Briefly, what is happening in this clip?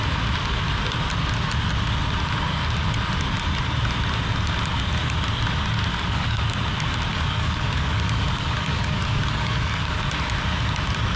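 HO scale model train running on the layout: a steady rolling rumble with a dense crackle of fine clicks throughout.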